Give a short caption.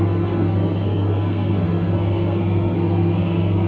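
Steady low machine hum holding a few fixed pitches.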